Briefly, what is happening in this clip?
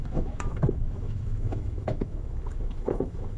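Soft clicks, taps and rustles of small objects being handled on a wooden shelf, with a few sharper knocks scattered through.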